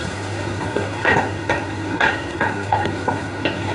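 Wooden spatula stirring pork in a nonstick frying pan, knocking against the pan in a series of sharp taps about two a second starting about a second in, over a faint sizzle as sauce goes into the hot pan.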